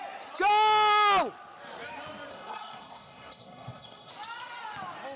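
Basketball bouncing on a gym court under general game noise, with one loud, drawn-out shout about half a second in that overloads the recording. Fainter shouts follow near the end.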